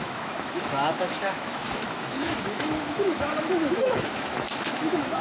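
Indistinct men's voices talking and calling in snatches over a steady hiss of a shallow river, with a few short clicks.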